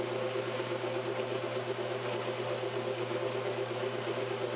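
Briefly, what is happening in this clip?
1968 Kenmore top-load washer agitating a load: a steady motor and drive hum under the splash and swish of water churning in the tub.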